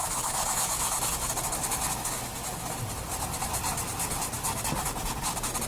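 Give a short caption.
Soft 9B graphite pencil scratching and rubbing on sketchbook paper in short shading strokes.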